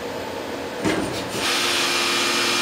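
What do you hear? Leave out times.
Swiss-type CNC lathe at work.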